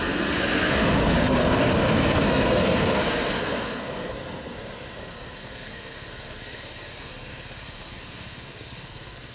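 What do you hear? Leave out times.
Small waves breaking and washing up a sandy beach.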